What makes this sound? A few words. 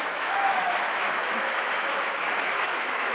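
audience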